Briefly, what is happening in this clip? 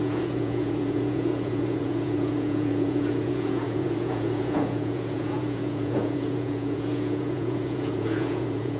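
Steady hum of commercial dish-room machinery, broken by irregular clatter and knocks of dishes and racks being handled.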